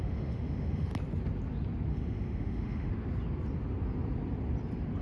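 A single sharp smack about half a second in, as a Spikeball (roundnet) ball is struck in play, over a steady low outdoor rumble.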